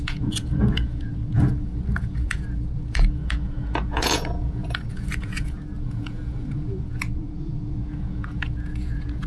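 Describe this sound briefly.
Plastic shell of an Audi A8 smart key fob being pried open with a flat tool: a scatter of small sharp plastic clicks and snaps.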